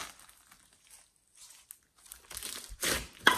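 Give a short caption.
Hands kneading and squeezing a large mass of slime mixed with clay and foam beads, making irregular wet crackling and popping clicks in bursts, with pauses between.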